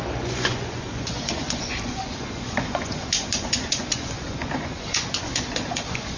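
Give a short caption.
Sharp clicks and crackles of boiled duck eggshells being cracked and peeled by hand, coming in quick clusters.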